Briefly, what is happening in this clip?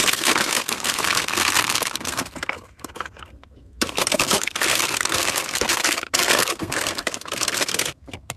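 Cardboard and plastic packaging being handled: a cardboard box torn open, and plastic snack wrappers crinkling.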